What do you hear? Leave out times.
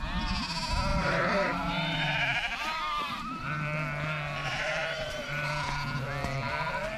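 A flock of ewes and lambs bleating constantly as it moves, many calls overlapping, the lambs' high cries mixed with the ewes' lower bleats.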